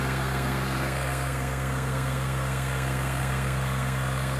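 Sonalika DI 35 tractor's three-cylinder diesel engine running steadily while the tractor works under heavy load, heard from the driver's seat.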